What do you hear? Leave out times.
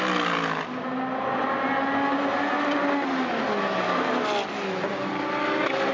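Race car engines running hard as several cars pass one after another, their notes repeatedly dropping and rising in pitch, with no pause between cars.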